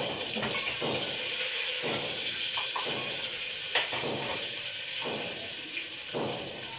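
Chopped onions sizzling in hot oil in an aluminium pressure cooker, a steady hiss, with a wooden spatula stirring through them in repeated strokes about once a second.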